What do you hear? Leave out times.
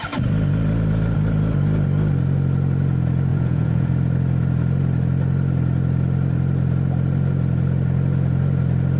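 Suzuki GSX-R sport bike's inline-four engine being started.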